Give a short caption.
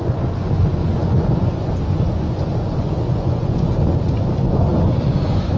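Thunder rumbling over steady rain from a thunderstorm.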